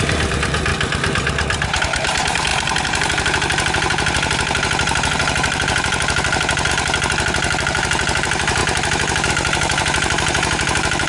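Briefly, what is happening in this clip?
Quick G3000 two-wheel hand tractor's single-cylinder diesel engine running steadily with a rapid, even beat as it pulls a plough through wet paddy soil.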